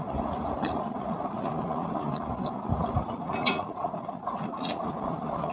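A person slurping instant noodles off a fork and chewing, with short sharp slurps a little past the middle, over steady low background noise.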